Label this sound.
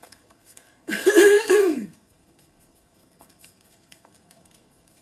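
woman's voice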